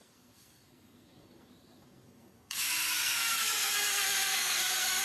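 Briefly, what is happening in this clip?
Pen-type cordless driver drill in drill mode, boring a pilot hole into a wooden board with a thin pilot-hole bit.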